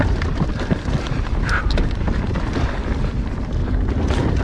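Marin Rift Zone mountain bike rolling fast down a dirt-and-rock wash: a steady low rumble of wind buffeting the camera's microphone, with the tyres on loose dirt and many short knocks and rattles from the bike over bumps.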